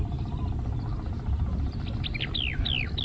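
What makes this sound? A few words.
bird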